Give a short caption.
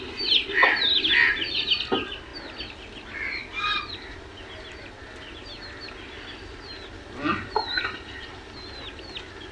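Birds calling.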